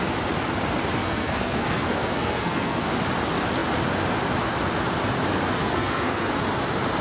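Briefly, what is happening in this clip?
Fast mountain river rushing over rocks in white-water rapids, a loud, steady roar of water.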